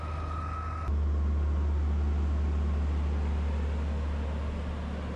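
Heavy diesel engine of a wheel loader compacting chopped maize silage, running with a steady low rumble. About a second in, the sound changes abruptly to a closer, louder rumble that then slowly eases off.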